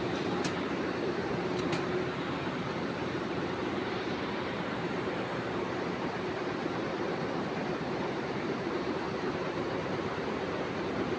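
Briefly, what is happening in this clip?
Cotton comber machines running: a loud, steady mechanical clatter with a constant hum underneath.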